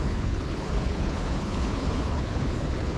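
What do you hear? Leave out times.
Steady noise of heavy surf breaking on a rocky shore, mixed with wind rumbling on the microphone.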